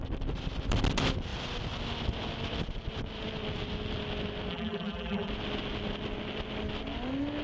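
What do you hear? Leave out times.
Small aluminum fishing boat under way at speed.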